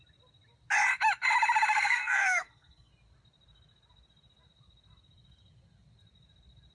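A red junglefowl (wild chicken) rooster crows once, about half a second in. The crow stutters: it breaks off twice in its first half-second, then runs on for about a second and ends abruptly.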